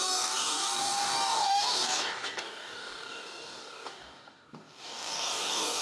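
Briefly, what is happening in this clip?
Power saws cutting through heavy timber beams: a steady cutting noise whose pitch wavers as the blade is fed through the wood.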